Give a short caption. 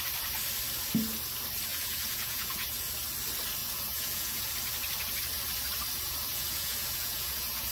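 Kitchen faucet running in a steady stream into a stainless steel sink, splashing over a soapy tie being scrubbed by hand in the flow.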